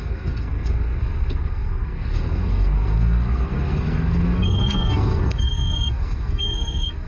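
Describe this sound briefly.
Mahindra Scorpio N's engine and road noise heard from inside the cabin while driving.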